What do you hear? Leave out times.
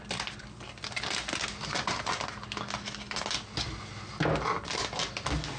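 Plastic candy pouch crinkling as it is handled and squeezed.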